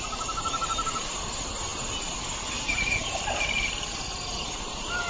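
Forest ambience: a steady high insect drone with birds calling over it, a rapid trill about a second in, short trills a few seconds later, and a run of arched whistled calls starting near the end.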